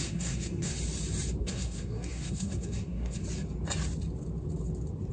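Scratchy rustling of string being rubbed into coffee grounds on a tray, in short irregular strokes over a steady low hum.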